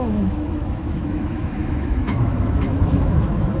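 Leafy green plants rustling as they are picked by hand, with a few faint crisp snaps of stems in the second half, over a steady low outdoor rumble.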